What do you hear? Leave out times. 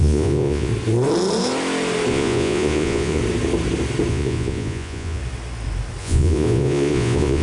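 2013 Ford Mustang's 3.7-litre V6, fitted with BBK shorty headers and a Ford Racing sport exhaust, heard at its quad tailpipes.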